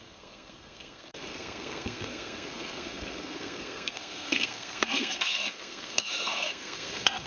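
Chopped vegetables frying in hot oil in a large wok: a steady sizzle that starts about one and a half seconds in. From about halfway, a metal spatula scrapes and clanks against the wok, ringing in the last second or so.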